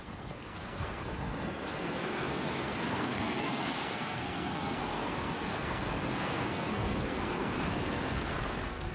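Black Sea waves washing on the shore, swelling over the first few seconds and then holding steady, with wind rumbling on the microphone.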